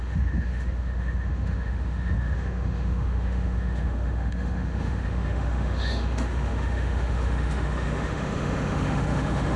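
Heavy diesel semi-truck engine idling steadily, an even low rumble with no change in speed.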